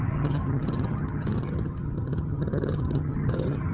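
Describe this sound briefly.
Two-week-old kitten purring steadily, milk-drunk after a feed.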